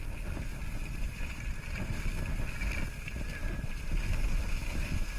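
Wind buffeting an action camera's microphone during a ski run: a low rumble that swells and dips with the gusts of movement.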